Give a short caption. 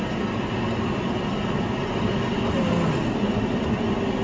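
A vehicle running steadily, with an even rumble and a low hum that do not change.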